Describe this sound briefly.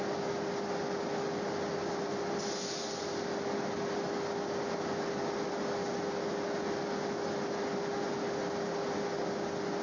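Madrid Metro series 2000A train standing at the platform, its on-board equipment giving a steady hum with a strong held tone. Three short hisses break in.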